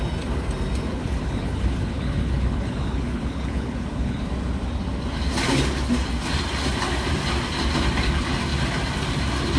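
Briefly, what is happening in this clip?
Diesel dump truck engines running.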